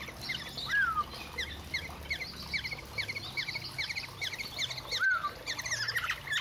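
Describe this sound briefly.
Begging calls of cage birds waiting to be hand-fed, a yellow-vented bulbul and a black-naped oriole chick.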